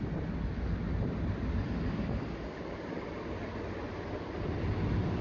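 Wind buffeting the microphone and the rush of the bow wave along the hull of a patrol boat under way, over a steady deep rumble.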